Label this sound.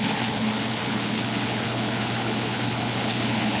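frying food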